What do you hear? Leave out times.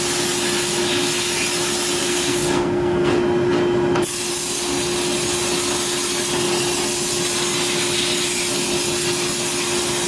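Blast-cabinet gun blasting glass beads onto aluminium engine parts: a steady rushing hiss of air and media over a steady hum.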